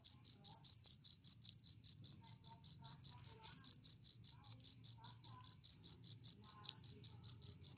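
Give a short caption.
A cricket chirping loudly in a fast, even run of pulses.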